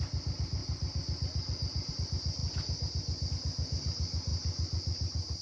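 Royal Enfield Bullet 350's single-cylinder engine running at low speed with an even beat of about nine thumps a second, switched off about five seconds in. Crickets chirp steadily in the background.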